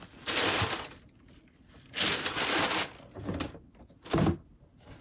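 Cardboard shoebox and its paper wrapping being handled, with two stretches of rustling, then a single loud thunk about three and a half seconds in as the box is set down.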